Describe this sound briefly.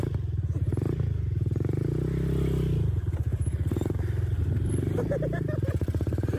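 ATV engine running under a rider.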